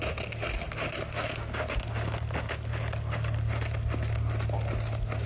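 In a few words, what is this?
horse hooves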